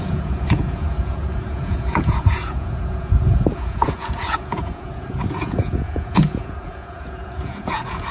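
Chef's knife cutting raw chicken breast on a wooden cutting board: the blade scraping and tapping on the board at irregular intervals, with the sharpest tap a little over one and a half seconds in.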